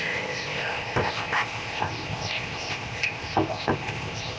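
Butter sizzling faintly in a pan as pav bread rolls are warmed in it, with a few small crackles scattered through.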